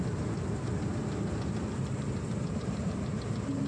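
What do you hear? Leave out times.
Combine harvester running steadily while it cuts wheat: an even, unbroken drone of engine and machinery.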